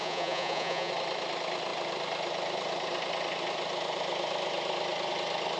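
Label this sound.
tractor engine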